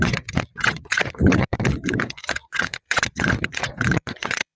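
Hurried footsteps crunching on a dry dirt path, a quick, irregular run of crackling steps mixed with the rustle of dry grass brushing past and handling noise from a jolting handheld camera.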